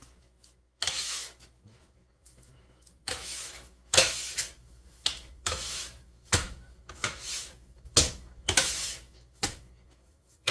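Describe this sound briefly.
Sticky bread dough being hand-kneaded on a countertop: an irregular series of wet smacks as the dough is lifted and slapped down, mixed with the scrape of a metal bench scraper gathering dough off the counter.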